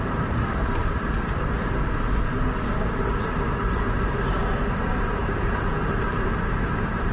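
Steady background rumble and hum of a large indoor hall, with no distinct events; the sound cuts out for a moment near the end.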